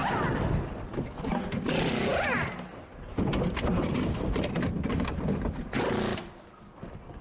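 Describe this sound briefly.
Pneumatic wheel guns firing in short, loud bursts during a practice wheel change on an Oreca LMP2 race car.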